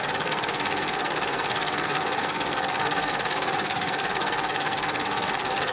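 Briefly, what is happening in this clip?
Film projector running: a steady mechanical whir with a constant whine, unchanging throughout. None of the shot-put action is heard.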